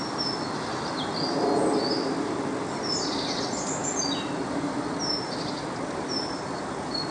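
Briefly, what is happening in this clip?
Class 313 electric multiple unit pulling away.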